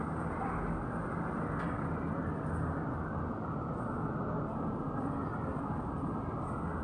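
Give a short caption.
Steady city street noise: a constant low rumble of road traffic with no distinct events.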